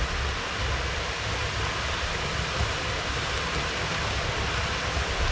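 Hot oil sizzling steadily as boondi batter is pressed through a perforated ladle and drops into it, the gram-flour drops frying on contact. The hiss builds a little toward the end as more batter goes in.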